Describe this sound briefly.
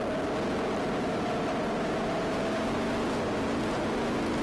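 Motorcycle engine running at riding speed, its note rising and falling a little with the throttle, under loud steady wind and road rush on the camera's microphone.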